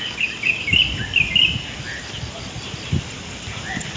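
Small birds chirping, a quick run of short high chirps in the first two seconds and a few more later. A sharp knock right at the start and scattered low thumps sound under them.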